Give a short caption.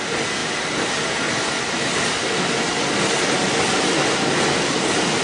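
Subway train running along an elevated outdoor platform: a steady rumble and clatter of wheels on rails with a faint whine.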